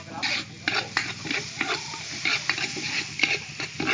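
Food sizzling in a hot pan, with a metal utensil stirring and scraping against the cookware in irregular clinks and scrapes, several a second.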